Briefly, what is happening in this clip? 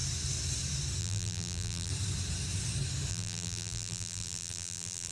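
Small 2-foot-gauge 0-4-0 steam locomotive running, a steady steam hiss over a low rumble.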